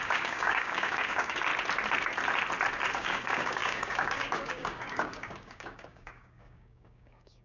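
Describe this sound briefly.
Audience applauding.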